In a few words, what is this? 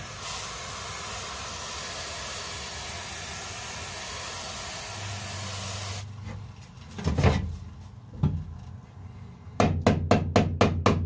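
air can, hammer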